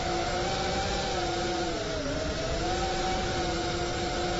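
FPV quadcopter's brushless motors and propellers whining at speed, with a noisy rush of air. The pitch dips briefly about two seconds in as the throttle eases, then holds steady.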